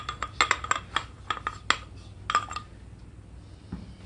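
Steel screwdriver shaft clinking and knocking against the inside of a Honda XL250 front fork's lower leg as a rag is pushed down it, about a dozen quick metallic clinks that each ring briefly, dying away after about three seconds.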